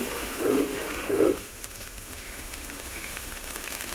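Sambal chili paste cooking in a wok: a spatula stirring and scraping it in three strokes, then about one and a half seconds in it settles to a gentle sizzle with scattered small pops and bubbling. The paste is being cooked down in oil until the oil separates.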